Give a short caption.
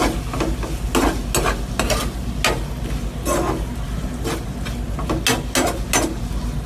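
A metal spoon stirring clam meat in a non-stick frying pan, clinking and scraping against the pan in irregular strokes, with a low sizzle of frying underneath.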